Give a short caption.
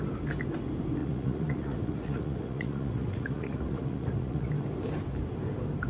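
Close-up mouth sounds of a person eating a ripe mango: scattered wet clicks and smacks of biting, chewing and sucking the pulp, over a steady low hum.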